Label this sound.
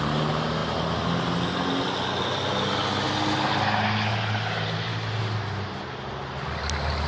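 truck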